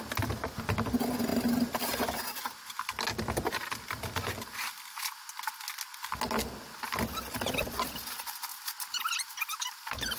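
Fast-forwarded sounds of drywall being hung: sharp knocks and clicks of drywall sheets and tools, the loudest about three seconds in and again after six seconds, over a choppy, chirpy clatter.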